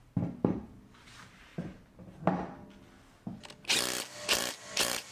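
Cordless impact wrench with a socket running lug nuts onto a wheel hub in short bursts, three quick bursts near the end. Before them come a couple of knocks as the wheel is fitted.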